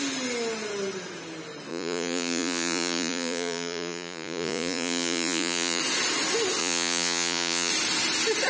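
A vehicle engine heard while driving, over steady road noise. Its note drops and climbs again several times as the vehicle slows and speeds up, and holds level for a few seconds past the middle.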